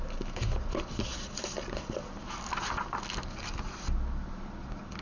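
A leather-bound notebook being handled and opened: paper and leather rustling with small clicks and one sharper knock about half a second in. A low hum comes in near the end.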